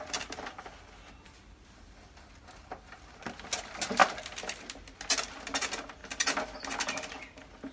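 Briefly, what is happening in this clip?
Wire-mesh cage trap rattling and clinking as it is handled, with trapped rodents scrabbling against the mesh and plastic bottle.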